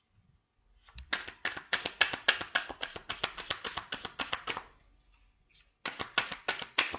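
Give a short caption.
A deck of tarot cards being shuffled by hand.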